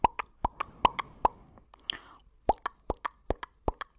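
ASMR mouth sounds: a rapid, irregular run of tongue clicks and mouth pops, about four to five a second, with a short breathy stretch about two seconds in.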